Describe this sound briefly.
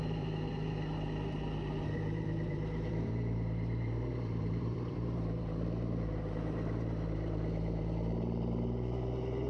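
Mack semi truck's diesel engine pulling the truck along the road, heard from just behind the cab. The engine's pitch climbs.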